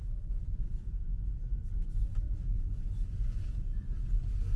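Car driving, a steady low rumble of engine and road noise heard from inside the cabin.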